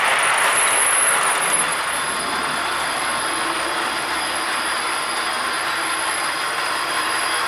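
OO gauge model train running over the track: a steady rush of wheel and mechanism noise, louder as a rake of model coaches passes close by, then dropping about one and a half seconds in.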